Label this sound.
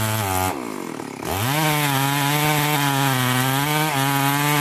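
chainsaw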